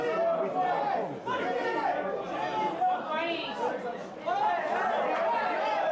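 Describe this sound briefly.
Several people talking at once: overlapping voices running through the whole stretch, with no one voice standing out as words.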